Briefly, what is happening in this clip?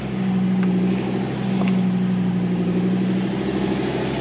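Vehicle engine running under way, a steady drone.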